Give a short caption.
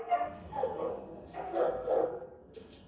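A dog barking repeatedly in drawn-out, pitched barks.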